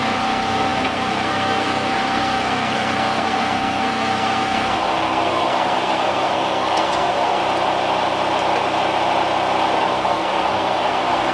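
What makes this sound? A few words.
circular saw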